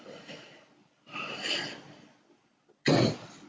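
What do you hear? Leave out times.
Darts striking a dartboard, heard as sharp thuds with a short decaying ring.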